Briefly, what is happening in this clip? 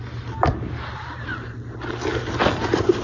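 Soft rustling and scraping in shredded-paper bedding as a guinea pig moves about and is petted by hand.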